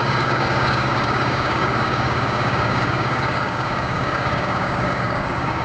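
Steady running hum of engines and machinery on an airport apron, a low drone with a steady higher whine over it.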